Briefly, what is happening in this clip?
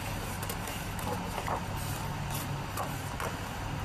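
A paper picture-book page being turned by hand and pressed flat, with a few brief soft rustles and taps of hands on paper over a steady low hum.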